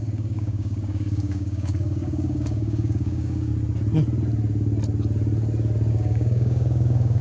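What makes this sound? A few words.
engine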